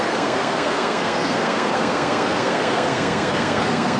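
Steady, unbroken rush of fast-flowing water, the sound of a river or stream running through the woods.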